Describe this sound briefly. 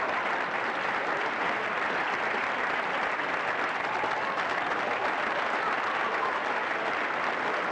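Audience applauding, a dense steady clapping that holds at one level.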